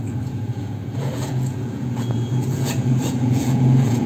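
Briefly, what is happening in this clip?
A steel plate knocks and scrapes against a steel bowl as boiled, chopped banana blossom is pushed off it by hand.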